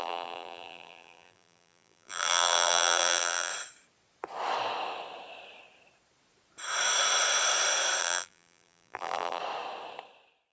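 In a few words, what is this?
breathing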